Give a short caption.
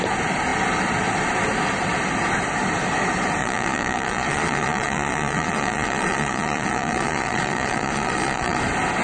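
LNER Thompson B1 4-6-0 steam locomotive 61306 standing, hissing steam steadily.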